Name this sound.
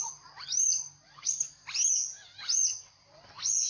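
animal call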